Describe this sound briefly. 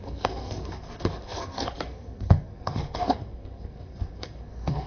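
A cardboard box of trading-card packs being opened by hand and the wrapped packs pulled out and set down on a desk: rustling, crinkling and light taps.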